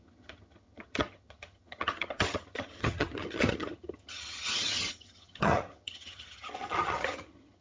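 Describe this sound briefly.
Hard 3D-printed plastic fuselage parts handled and fitted together on a cardboard-covered workbench: scattered knocks and clicks of plastic against plastic and the bench.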